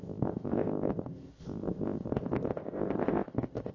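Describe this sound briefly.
Wind buffeting the camera's microphone, an uneven rushing noise that rises and falls in gusts.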